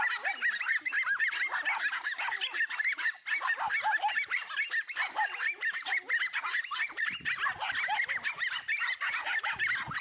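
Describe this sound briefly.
A pack of dogs barking and yapping nonstop at a cornered lizard, many high-pitched barks overlapping with hardly a break.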